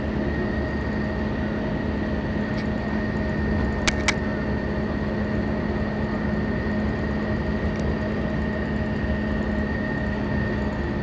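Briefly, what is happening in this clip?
Interior of a 1992 Neoplan AN340/3 coach cruising at steady freeway speed, its Detroit Diesel Series 60 engine running evenly under road and tyre noise, with a steady high whine.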